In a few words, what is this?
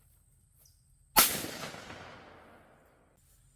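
shotgun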